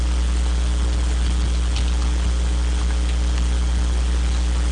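Loud, steady low electrical hum with evenly spaced overtones: mains hum running through the recording. A few faint keyboard clicks sound over it around the middle.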